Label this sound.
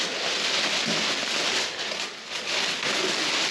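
plastic wrap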